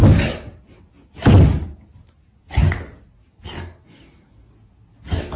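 Large dog giving deep, loud barks at a cat, five in a row about a second apart.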